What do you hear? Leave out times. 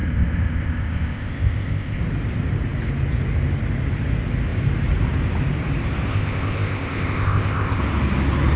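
Street traffic with a steady low rumble.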